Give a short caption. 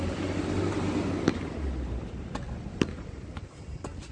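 A ball being hit repeatedly against a wall in a steady rally.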